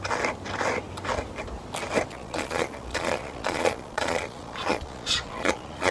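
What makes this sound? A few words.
dog brush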